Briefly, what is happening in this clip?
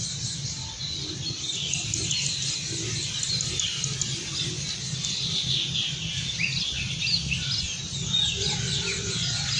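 A busy chorus of small birds chirping and twittering over a steady low hum.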